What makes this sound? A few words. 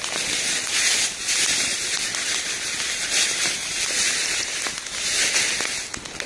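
campfire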